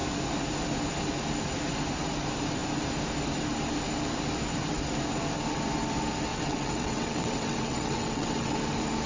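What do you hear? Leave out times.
SCR enclosed rotary-screw air compressor running steadily: a constant machine noise and hiss with a high steady whine.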